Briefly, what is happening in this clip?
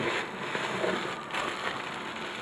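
Cardboard packaging inserts and plastic wrapping being handled and lifted out of a box: continuous rustling, scraping and crinkling with irregular crackles and small knocks.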